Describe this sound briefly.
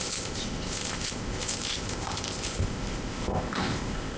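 Silicone spatula scraping and mashing mascarpone cheese and sugar against a glass mixing bowl, in quick, irregular strokes with an occasional light knock.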